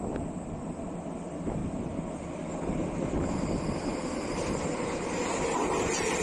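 Prague metro train approaching through the tunnel into an underground station: a steady rumble that builds up, with a whine of thin tones coming in about halfway and growing louder as the train nears the platform.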